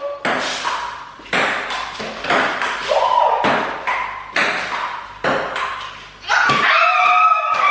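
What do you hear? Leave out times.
Table tennis rally: the plastic ball clicks sharply off the paddles and the table top, shot after shot. Women's voices and exclamations come in between the strikes.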